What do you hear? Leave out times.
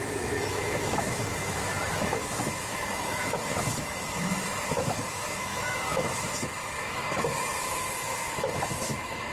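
GEKKO Facade window-cleaning robot at work on a glass facade: its machinery runs with a steady whine and a hiss, scattered with frequent small clicks and knocks.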